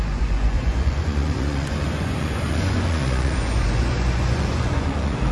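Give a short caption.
Hong Kong double-decker tram running along its tracks, heard from on board.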